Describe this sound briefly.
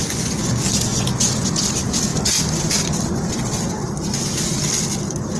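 Chickens scratching and pecking through dry fallen leaves, a scattered rustling crackle.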